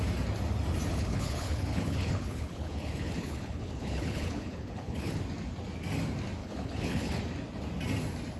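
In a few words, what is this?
freight train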